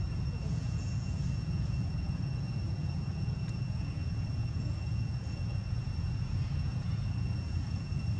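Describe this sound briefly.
A steady low rumble with a thin, steady high-pitched tone held above it throughout.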